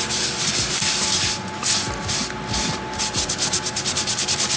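A baby wipe rubbed back and forth over leatherette patches, scrubbing soot off them after cutting: quick repeated rubbing strokes, about three or four a second. A single sharp click comes about a second in.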